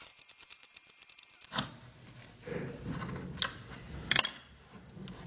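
Hand carving gouge cutting into the end grain of a very hard verawood block, each push popping out a small chip with a crisp click in quick succession. About two seconds in it gives way to handling of tool and wood on the bench, with a few sharper knocks.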